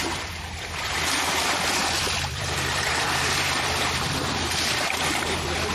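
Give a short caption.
Steady wind noise on the microphone over small lake waves washing in at the shore.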